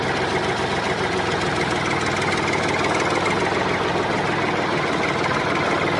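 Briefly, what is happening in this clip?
Tractor engine running steadily at idle, a recorded engine sound laid over the toy tractors.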